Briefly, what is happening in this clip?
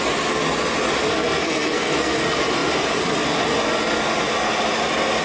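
CYBERDYNE CL02 cleaning robot running, a steady motor and suction noise from its vacuum cleaning.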